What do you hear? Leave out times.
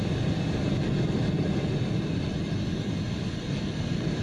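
Boeing 777 cabin noise during the climb after takeoff: the jet engines and rushing air make a loud, steady low rumble, with a faint steady whine above it.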